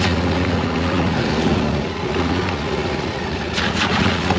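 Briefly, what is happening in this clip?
Yamaha Ténéré 700's parallel-twin engine running steadily as the motorcycle rides a loose gravel and dirt track, heard from close to the front wheel, with wind noise on the microphone and tyre noise from the track.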